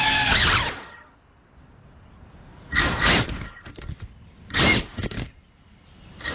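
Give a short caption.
FPV cinewhoop drone's brushless motors and propellers whining, the pitch gliding with throttle.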